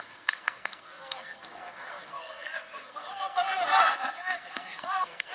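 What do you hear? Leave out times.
Shouting voices of footballers and onlookers carrying across an open pitch in several bursts.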